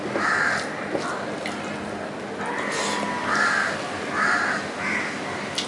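Crows cawing several times in short, harsh calls. Under them are a few sharp wet clicks of eating rice and fish by hand.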